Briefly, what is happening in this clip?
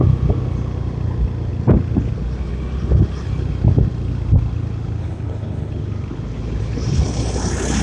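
Motor scooter riding in traffic, heard from the rider's seat.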